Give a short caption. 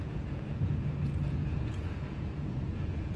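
Steady low background rumble with a few short, sharp crackles scattered through it.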